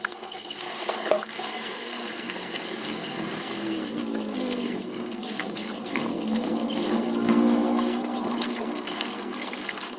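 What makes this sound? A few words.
water tap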